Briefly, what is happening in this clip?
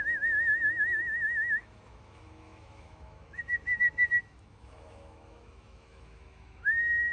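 Trilled whistle calls of the kind used to bring racing pigeons down to the loft, in repeated warbling phrases with pauses between.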